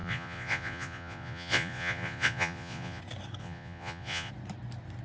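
Small hand tools clicking and tapping against a phone's parts during repair: scattered light clicks, with a few sharper ones near the middle, over a low steady hum.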